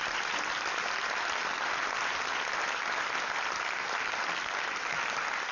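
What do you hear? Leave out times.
Audience applauding, starting all at once and holding steady.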